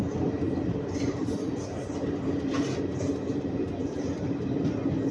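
Passenger train running on the rails, heard from inside a carriage: a steady rumble of wheels and carriage with a constant low hum.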